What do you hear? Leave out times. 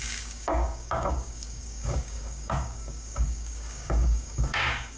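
Irregular knocks and clicks from a candle and other small objects being handled and set against a wooden table, about a dozen over the stretch. Crickets chirp steadily behind them.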